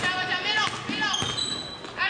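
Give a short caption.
Basketball dribbled on a hardwood gym floor, bouncing repeatedly, with players' and spectators' voices calling out across the gym.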